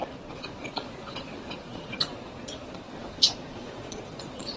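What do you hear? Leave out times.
A person chewing and eating fried fish, chicken and squid with rice by hand: scattered short, wet mouth smacks and clicks.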